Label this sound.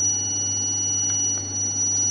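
hum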